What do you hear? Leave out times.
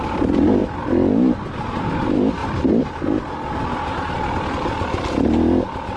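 2019 KTM 300 XC-W's two-stroke single-cylinder engine running under riding load.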